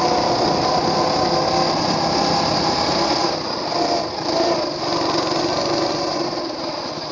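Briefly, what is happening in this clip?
Small gas engine of a motorized wagon running at speed with a steady pitch.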